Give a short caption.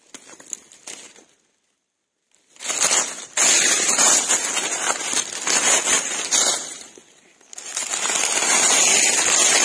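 Dry fallen leaves crunching and crackling as they are disturbed in the leaf litter. Faint crackles come first.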